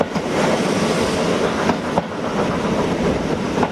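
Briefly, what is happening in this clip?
Heritage train running steadily along the track.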